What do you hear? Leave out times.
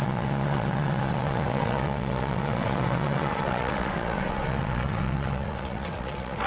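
GAZ-66 truck engine running under load while it tows a UAZ out of swamp mud on a tow strap.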